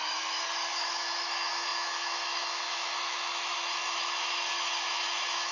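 A small electric blower runs steadily with a rushing airflow and a steady hum, blowing freshly drawn eyeliner dry. It starts up just before the sound begins and dies away right at the end.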